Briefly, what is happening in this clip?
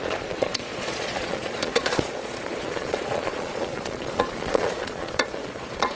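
A metal pot of stew bubbling and hissing over a wood fire, with a wooden spoon stirring and knocking against the pot.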